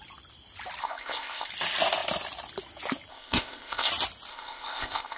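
Muddy water splashing and trickling in a flooded dig pit as hands work the gravel under the water, in irregular bursts starting about half a second in. One sharp knock near the middle is the loudest sound.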